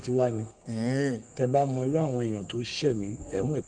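A man speaking in conversation, in a low voice with fairly even pitch, over a thin steady high-pitched whine.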